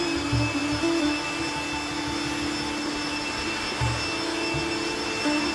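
A corded handheld electric air tool running steadily: a loud rush of air over a high, even motor whine, aimed at wet paint on a canvas.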